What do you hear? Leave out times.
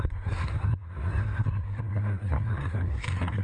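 Ocean surf rushing and splashing over a GoPro's waterproof housing on a surfboard's nose, with a steady low rumble and bubbling as the camera dips through the water. The sound breaks off abruptly a couple of times.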